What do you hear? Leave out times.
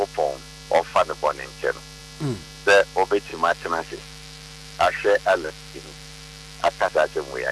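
A man talking in short phrases over a steady electrical mains hum that runs under the whole stretch.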